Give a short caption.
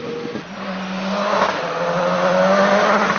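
Škoda Fabia Rally2 Evo rally car's turbocharged 1.6-litre four-cylinder engine driven hard on a gravel stage. It revs up and falls back again and again as it shifts through the gears, and the sound breaks off abruptly a few times.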